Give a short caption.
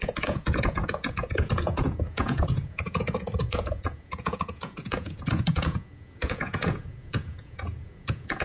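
Typing on a computer keyboard.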